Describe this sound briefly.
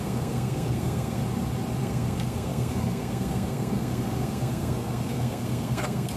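A steady, loud hum from a running appliance fan, unchanging throughout, with a few faint small clicks and taps.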